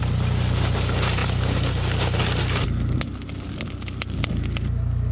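Lumps of charcoal poured from a sack onto a fire: a dense, rattling crunch for about three seconds, then scattered clinks and knocks as the pieces settle and are raked with a shovel. A steady low hum runs underneath.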